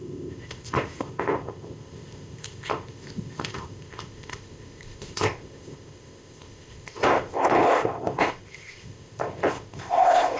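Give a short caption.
Hands handling a plastic DisplayPort-to-DVI adapter and its cable: scattered clicks, taps and short rustles.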